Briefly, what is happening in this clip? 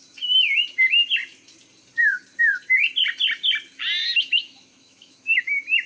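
Poksay mandarin (chestnut-capped laughingthrush) singing: repeated quick phrases of short slurred whistled notes, with two brief pauses.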